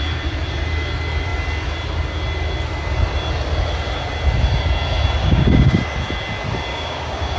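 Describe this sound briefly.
Boeing 727's Pratt & Whitney JT8D jet engines running as the aircraft rolls along the runway: a steady low rumble with a high whine.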